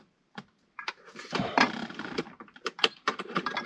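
Handling noise from small hard objects: scattered clicks, a denser jangling rattle about one and a half seconds in, then more quick clicks.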